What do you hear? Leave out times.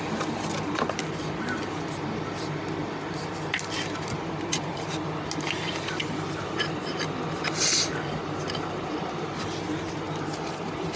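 Baseball trading cards being handled and sorted.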